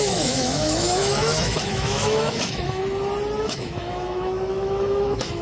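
Nissan Skyline R34 GT-R drag car launching and accelerating hard down the strip, its engine pitch dipping and then climbing. Four sharp cracks break the note as it pulls away.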